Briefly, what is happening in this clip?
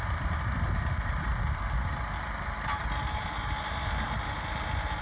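Engine of a hydraulic log splitter running steadily while the ram forces rounds through the wedge, the wood creaking and splitting apart.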